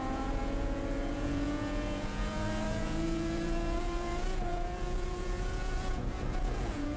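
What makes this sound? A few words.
race car engine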